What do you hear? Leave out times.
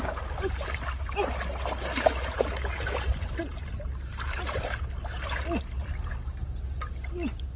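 Shallow muddy floodwater splashing, sloshing and dripping as a person wades through it and works his hands in it to haul up a hooked fish.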